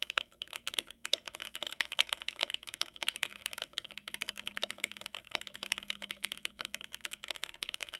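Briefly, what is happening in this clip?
Fast, continuous typing on an E6.5 gasket-mount mechanical keyboard with lubed Mauve linear switches, first wearing Infinikey Islander PBT keycaps.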